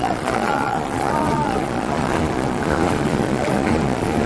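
Small sea waves washing on the beach with steady wind noise on the microphone. Faint distant voices come and go, mostly in the first couple of seconds.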